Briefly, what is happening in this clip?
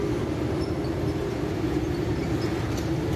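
Heavy diesel trucks running past close by in steady road traffic: a continuous engine drone and tyre rumble.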